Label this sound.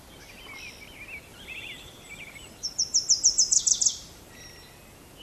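bird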